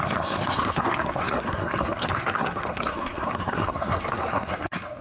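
Water at a rolling boil in a stainless steel pot of plantain pieces: a steady bubbling crackle of many small pops. It drops off abruptly and goes quieter near the end.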